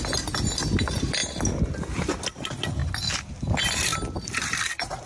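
Bricklayer's steel trowel working mortar: repeated sharp clicks and clinks as it strikes the tub and bricks, with a few short scrapes as it scoops and spreads the mortar.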